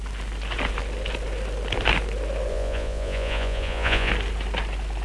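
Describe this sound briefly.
Crackling surface noise of an old film soundtrack.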